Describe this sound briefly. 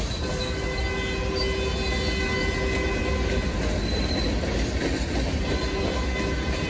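BNSF freight train passing close by with a steady low rumble of rolling cars.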